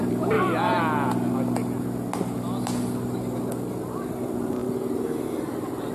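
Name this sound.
hum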